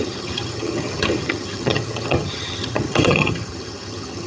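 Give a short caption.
Drill working a small oil-restrictor hole in a Ford FE engine part by hand: intermittent clicks and knocks of the bit and part.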